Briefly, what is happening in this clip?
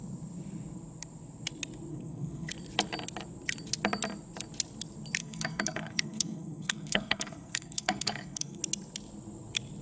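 Antique Colt Single Action Army revolver being handled after firing: a quick, irregular run of sharp metal clicks and clinks as the cylinder is turned and brass cases are worked out of it. A steady high insect drone sits behind it.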